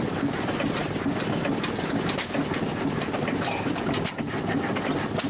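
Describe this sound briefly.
Foos Jr. 6 hp single-cylinder hit-or-miss stationary engine running, its flywheels turning with a steady rapid mechanical clatter, with a few sharper knocks standing out.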